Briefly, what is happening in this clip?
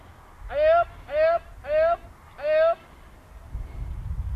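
A pack of Grand Bleu de Gascogne hounds baying while hunting a hare on the scent.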